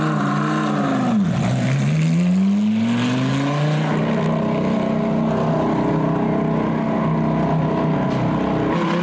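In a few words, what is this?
race car engine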